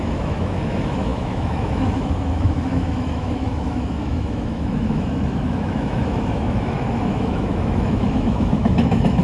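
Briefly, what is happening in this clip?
Freightliner Class 66 diesel locomotives passing close.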